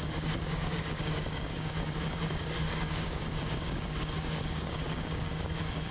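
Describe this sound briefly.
Blade Chroma quadcopter's motors and propellers humming steadily, the pitch wavering slightly now and then as it holds position.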